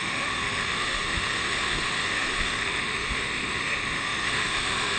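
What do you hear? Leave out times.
Waterfall rushing steadily.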